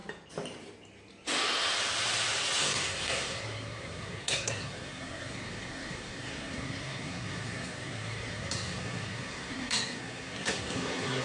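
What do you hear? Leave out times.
Metal spoons clinking and scraping on ceramic plates as people eat, in short irregular clicks.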